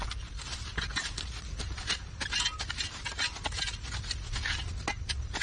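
Dry fallen leaves and woody debris crunching and rustling in quick irregular crackles as they are raked and stepped through with a long-handled hand tool, with one sharper knock about four and a half seconds in.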